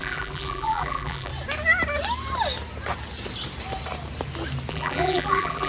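Children's voices and chatter, with a steady low hum underneath.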